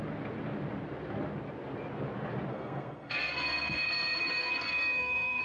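Desk telephone ringing: one steady ring of about two and a half seconds that starts a little past the middle and cuts off suddenly as it is answered, after low background noise.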